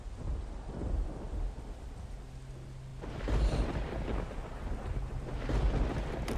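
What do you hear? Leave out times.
Thunderstorm.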